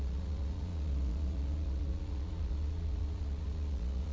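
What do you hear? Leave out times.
Steady electrical hum with an even hiss over it, with no commentary or crowd sound: mains hum and line noise in the recording's audio.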